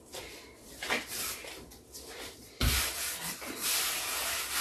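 Gloved hands kneading a soft flour-water-oil dough on a floured wooden board: soft rubbing and pressing strokes. About three seconds in there is a thump, then a steadier rubbing hiss as a palm sweeps across the floured board.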